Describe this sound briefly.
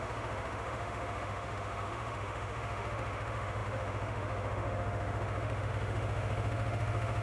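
Yamaha YZF-R3's 321 cc parallel-twin engine idling steadily, run as an idle test to show that the salvage engine runs.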